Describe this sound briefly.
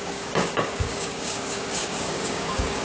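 Wooden rolling pin rolling out pie-crust dough on a floured countertop: soft rubbing and swishing, with scattered short knocks as the pin and hands meet the counter.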